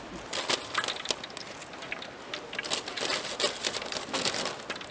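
Battered twigim frying in hot oil, the oil crackling and popping irregularly.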